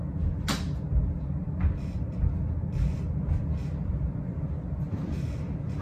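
Steady low rumble, with a sharp click just under half a second in and a lighter one about a second later. Soft rustling of a sofa cushion and its fabric cover being handled.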